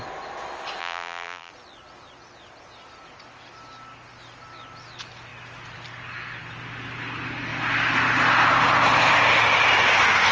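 InterCity 125 High Speed Train with Class 43 diesel power cars approaching and passing at speed. A steady engine hum grows from faint to loud from about five and a half seconds in, and the rush of the passing coaches is loudest near the end. It opens on the tail of another train's noise, which cuts off about a second in.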